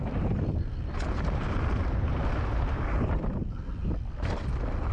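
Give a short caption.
Wind rushing over the microphone of a mountain bike on a fast downhill run, with the tyres rolling over a dirt trail and the bike rattling. The noise dips briefly several times.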